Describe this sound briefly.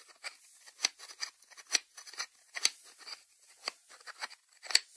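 Fingers tapping on the lid of a white ceramic salt dish.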